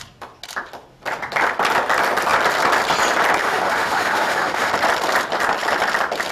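Applause: a few scattered claps at first, swelling into steady clapping about a second in, then dying away near the end.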